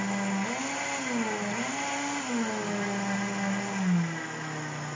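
Astron heavy-duty 1500-watt blender motor running while blending a smoothie. Its pitch rises and dips twice in the first three seconds, then drops to a lower steady hum about four seconds in as the speed dial is turned down.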